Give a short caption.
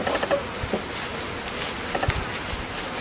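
Chickens clucking faintly: scattered short calls, with a couple of runs of quick, rapidly pulsed clucks.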